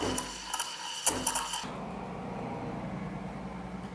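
Sage Bambino Plus steam wand steaming milk in a stainless jug: a steady hissing whistle broken by rapid irregular sputtering clicks, cutting off abruptly about two seconds in. A low steady hum follows.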